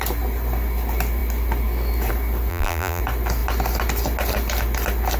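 Small screwdriver turning a screw out of the plastic housing of a Cobra Dynamike Plus CB microphone: scattered light clicks and scrapes of the tool and screw, coming more often in the second half, over a steady low hum.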